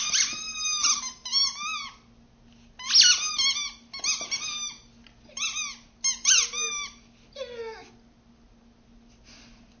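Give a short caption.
Rubber squeaky toy squeaking in quick runs of high squeaks as a Rhodesian Ridgeback chews it, with pauses between the runs.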